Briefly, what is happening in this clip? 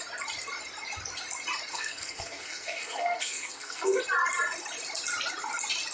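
Heavy rain falling steadily, a dense hiss of drops with individual drips and splashes.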